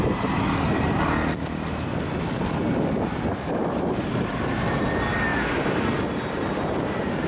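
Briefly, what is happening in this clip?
Steady city road-traffic noise from passing cars, with wind rumbling on the microphone.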